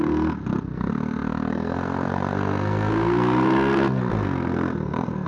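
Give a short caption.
110 cc four-stroke quad engine pulling away in first gear.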